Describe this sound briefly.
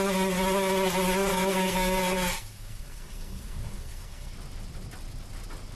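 A fly buzzing in flight, a wavering drone with many overtones.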